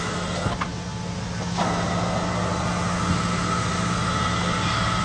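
Truck-mounted hot-water extraction carpet-cleaning machine running with its vacuum on: a steady mechanical drone, joined by a higher steady whine about two seconds in.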